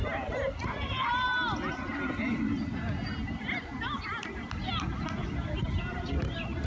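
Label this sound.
children shouting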